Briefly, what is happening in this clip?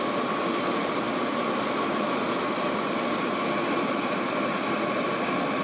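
Steady cabin drone of a Lockheed L-188 Electra's Allison 501 turboprop engines and propellers in cruise flight, heard from inside the cabin, with a steady whine over the noise.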